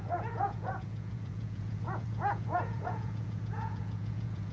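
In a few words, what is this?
dog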